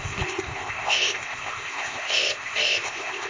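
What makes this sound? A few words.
electric fishing shocker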